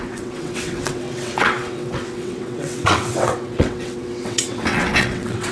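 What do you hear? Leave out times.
Handling of shrink-wrapped trading-card boxes.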